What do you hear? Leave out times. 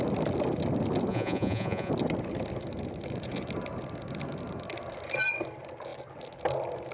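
A cyclocross bike being ridden over a rough course, with a steady rumble and rattle from the tyres and drivetrain.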